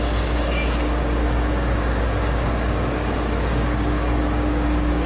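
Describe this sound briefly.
CNC router spindle cutting aluminium composite (ACM) sheet: a steady machine whine over the hiss of the cut.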